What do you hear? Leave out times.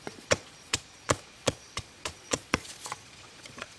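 Wood being chopped with a blade, in short runs of quick sharp strokes with pauses between them. Insects drone steadily underneath.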